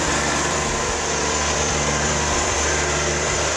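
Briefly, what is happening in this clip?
Kubota compact tractor's diesel engine running as it drives and drags a box blade.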